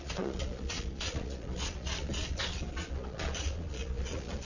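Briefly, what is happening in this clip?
Tint brush scraping and tapping in a plastic dye bowl and stroking hair dye through a beard close to the microphone: a run of short scratchy strokes.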